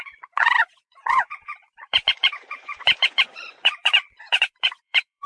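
Common moorhen calling: a fast, unbroken run of short, sharp call notes, several a second, with a few longer pitched calls mixed in.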